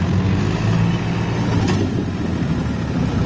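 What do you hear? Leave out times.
Powertrac tractor's diesel engine labouring under load, its pitch and loudness swelling and easing again and again as the tractor tries to drag a heavily loaded sugarcane trolley out of loose ground with its rear wheels spinning.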